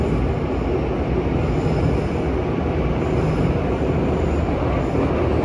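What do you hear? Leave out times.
Seoul Subway Line 3 train running through a tunnel, heard from inside the carriage.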